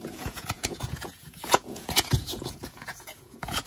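Baseball trading cards being handled and sorted by hand: irregular light clicks and rustles as card stock slides and flicks against card stock.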